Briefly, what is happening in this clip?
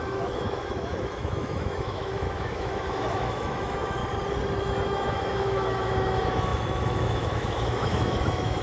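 Diesel engine of heavy farm machinery working hard.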